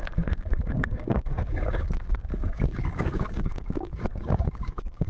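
Water churning heard through a camera held underwater in a swimming pool: a loud, muffled rumble with many small clicks and knocks.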